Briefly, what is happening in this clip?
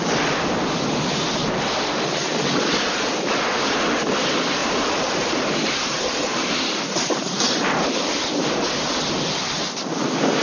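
Wind rushing over the camera's microphone during a downhill run on snow, mixed with the steady hiss of sliding over packed, groomed snow, swelling briefly now and then.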